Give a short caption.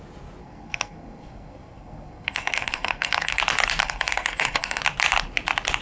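Typing on a Keychron Q1 mechanical keyboard with lubed Cherry MX Black Hyperglide linear switches, dampened with a tape mod, PE switch pads, plate foam and silicone sheets.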